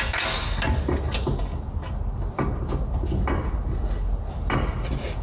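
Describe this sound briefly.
Scattered metallic clinks and knocks as the front wheel hub's mounting bolts are handled and put back in by hand.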